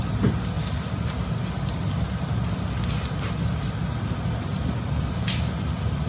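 Fried rice with vegetables and chicken fillet pieces crackling in a frying pan on a stove: scattered small pops over a steady low rumble.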